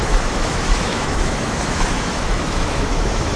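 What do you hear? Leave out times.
Wind buffeting the microphone in gusts, a low rumble that comes and goes, over the steady wash of small waves lapping at the shoreline.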